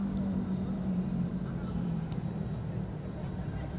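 Open-air sound of a football match in a nearly empty stadium: distant players' voices calling over a steady low rumble, with a few faint high chirps about a second apart.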